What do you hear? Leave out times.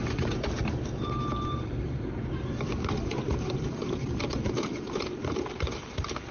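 Small metallic clicks and clinks of hand tools and contactor parts being handled while the wires are moved over one by one to a replacement contactor on a Frymaster fryer.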